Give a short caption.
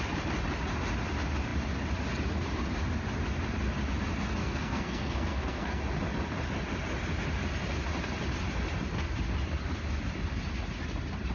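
Freight cars of a long freight train rolling past, a mix of boxcars, refrigerator cars and steel-coil cars: a steady rumble of steel wheels on rail.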